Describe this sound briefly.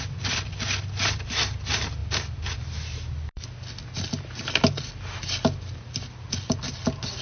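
Fingers tapping, flicking and crinkling the paper and ribbon pieces of a fidget board: quick runs of light clicks and rustles, broken by several abrupt cuts, over a low steady hum.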